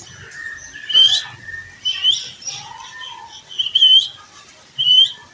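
Caged budgerigars chirping: four short, high chirps about a second apart, with softer warbling notes between them.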